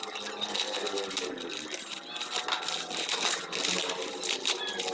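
Paper wrapping crinkling and tearing in many quick, irregular crackles as it is pulled off a wooden rifle stock by hand.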